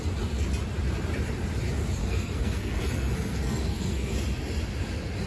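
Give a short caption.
Mixed freight cars of a long manifest train (boxcars, covered hoppers, tank cars) rolling past close by.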